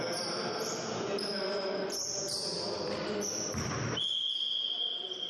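Basketball being played in a gym: a ball bouncing, many short high squeaks, and voices echoing around the hall. About four seconds in, a steady high tone starts and holds.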